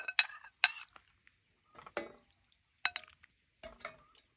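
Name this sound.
dishes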